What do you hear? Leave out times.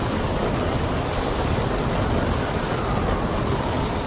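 Storm at sea.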